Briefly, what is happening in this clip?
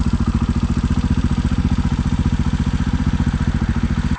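Beta Alp 200's single-cylinder four-stroke engine running at a steady cruising speed while the motorcycle is ridden, a fast, even pulsing exhaust note.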